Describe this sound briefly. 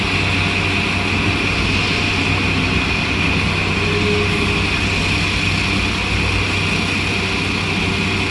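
Class 172 Turbostar diesel multiple unit idling while stationary.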